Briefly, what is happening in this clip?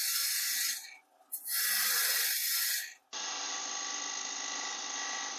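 Half-inch bowl gouge cutting into a spinning wood blank on a lathe, a rough, hissing tear of shavings as the handle is roughed down to size. The cutting comes in several stretches with brief breaks between them.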